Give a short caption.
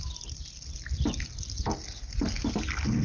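Water running from the tap of a steel water tank onto cloth being rinsed, with scattered splashes and wet knocks.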